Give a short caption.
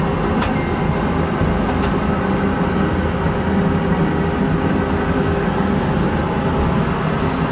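Steady in-flight airliner cabin noise: a constant drone of airflow and engines with a steady low hum.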